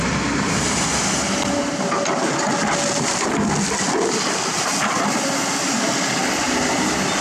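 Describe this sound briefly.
Diesel engines of a dump truck and a Kobelco excavator running steadily.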